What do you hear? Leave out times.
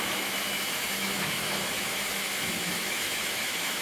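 FIMAKSAN Fi.120/HDG vertical band saw cutting through a log on the sawmill carriage, over a steady machine hum.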